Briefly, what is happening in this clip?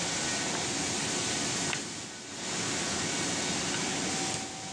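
Woodmaster CNC mortising and grooving machine running with its router spindle.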